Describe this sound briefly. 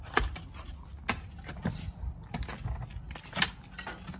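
A mattock and a hoe striking packed earth and broken brick rubble in hand digging.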